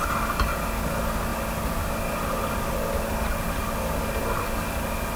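Steady low background hum and hiss with a faint high-pitched whine mixed in.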